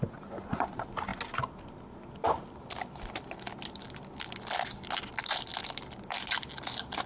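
Hands handling and tearing open a foil trading-card pack wrapper: a few light clicks and crackles at first, then dense crinkling of the foil from about four seconds in.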